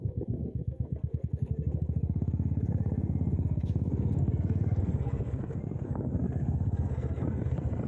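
Royal Enfield motorcycle engine running on the move, its exhaust beat a rapid, even pulse, growing louder about two seconds in.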